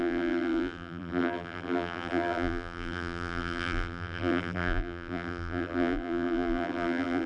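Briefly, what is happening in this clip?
Motocross bike engine at race pace, the note rising and falling over and over as the throttle is opened and shut, with short drops where it comes off the power. Wind rushes steadily over the helmet-mounted microphone.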